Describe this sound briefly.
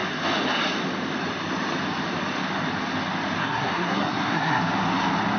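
A pack of dirt late model race cars' V8 engines running together at a steady, even pace-lap speed: one continuous layered drone with no sharp revving, as the field rolls toward the green flag.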